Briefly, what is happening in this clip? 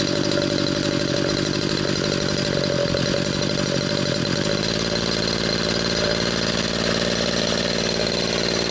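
Two-stroke gas engine of a Century Predator Gasser RC helicopter running steadily after a choked start.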